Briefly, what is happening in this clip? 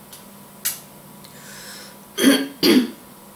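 A woman coughing and clearing her throat.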